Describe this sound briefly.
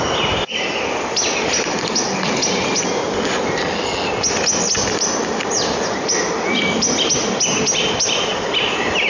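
Small songbirds chirping and singing, with quick runs of short high notes repeating over and over.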